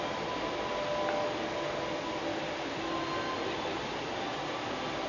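Steady crowd hubbub in a packed hall: many people talking indistinctly over a constant noise bed.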